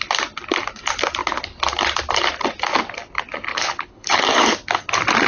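Thin clear plastic bag of cheddar cheese crinkling and crackling as it is pulled and torn open at the top. The crackles come quick and irregular, with a longer, denser rustle about four seconds in.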